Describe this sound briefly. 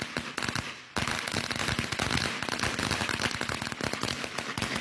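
A long string of firecrackers going off in rapid, continuous pops.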